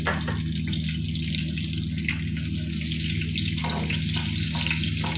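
Hot oil in a kadai sizzling steadily as cumin seeds, black peppercorns, fenugreek seeds and green chillies fry in it for a tempering, with scattered small crackles and pops. A steady low hum runs underneath.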